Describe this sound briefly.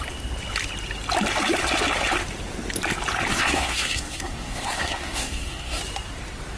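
Water splashing and sloshing in a shallow stream as a person wades and works his hands through it, in irregular bursts with trickling between them.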